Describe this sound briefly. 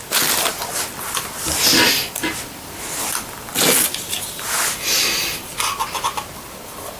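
Handling noises at a tabletop: paper rustling and small objects being picked up, scraped and set down, in a string of short irregular scrapes.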